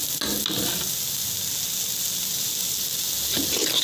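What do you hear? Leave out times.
Blended chili paste sizzling as it is sautéed in a metal wok, with a metal spatula scraping and clicking against the pan as it is stirred.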